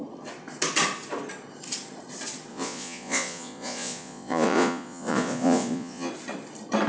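Ceramic cups and dishes clinking and knocking as they are handled and set down on a table, a series of separate knocks with the loudest a little under four and a half seconds in.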